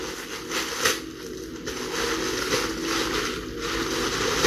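Bubble wrap crinkling and rustling as it is handled and pulled open, with a few sharper crackles.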